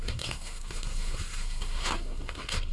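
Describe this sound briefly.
Plastic shrink wrap being torn and crinkled off a trading-card hobby box, a dense run of small crackles and clicks throughout.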